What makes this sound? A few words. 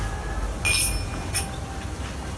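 clink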